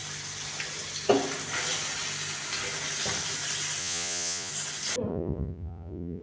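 Masala-coated fish frying in oil in a pan, with a steady sizzle and a single clink about a second in. The sizzle cuts off suddenly about four and a half seconds in.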